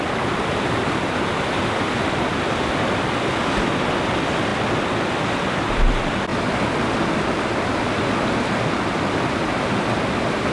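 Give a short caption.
River water rushing over rocky ledges and small rapids, a steady, even rushing noise.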